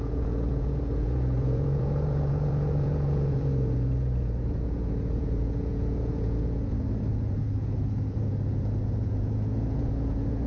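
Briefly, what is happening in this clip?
Rotax 582 two-stroke engine of an X-Air microlight running at low power, heard from the open cockpit.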